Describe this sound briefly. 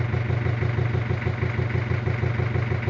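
Sailboat's inboard engine running at a steady idle with a fast, even pulsing beat, panting a bit and not running right after water was found in its air intake.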